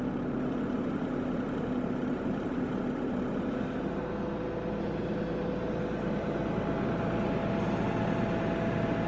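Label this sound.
excavator engine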